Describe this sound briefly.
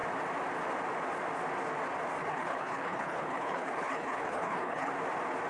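Steady cabin noise of a jet airliner in cruise: an even, unbroken rush of airflow and engine noise heard from inside the passenger cabin.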